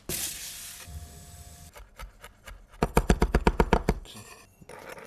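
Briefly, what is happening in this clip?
A sequence of kitchen sounds: scraping and hissing from a hot roasting tray.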